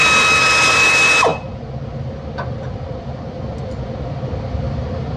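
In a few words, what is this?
power tool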